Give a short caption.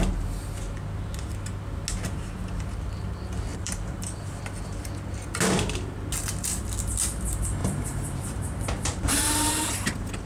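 Scattered clicks, taps and small rattles of a vintage rotary telephone's metal chassis, handset and wiring being handled as it is taken apart.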